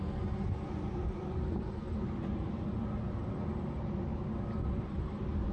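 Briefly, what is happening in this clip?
A steady low machine hum with no breaks.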